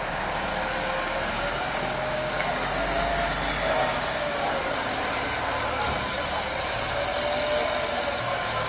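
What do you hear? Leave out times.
Wheel loader's diesel engine running as it moves along the street, its pitch rising and falling slowly, over a steady din of street and crowd noise.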